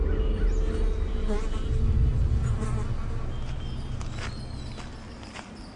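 A low buzzing hum that fades out near the end, with faint bird chirps above it.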